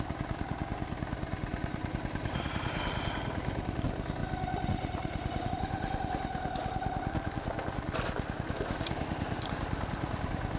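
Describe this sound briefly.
Honda Shadow 750's V-twin engine running at low revs as the motorcycle rolls slowly over gravel, with one sharp knock late on.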